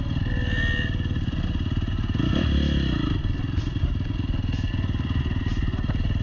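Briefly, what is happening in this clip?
Dirt bike engine running under throttle.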